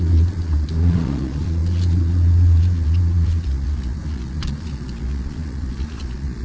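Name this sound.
vehicle engine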